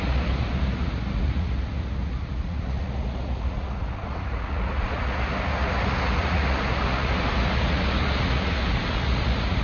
Beibin Park, Hualien City - Sound of the waves
Sound of the waves, Aircraft flying through
Binaural recordings
Zoom H4n+ Soundman OKM II
Hualian City, 花蓮北濱外環道